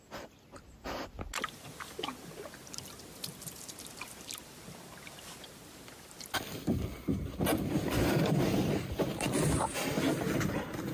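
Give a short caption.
Canoe being loaded and handled at the water's edge: packs and gear knocking against the hull, with water sloshing.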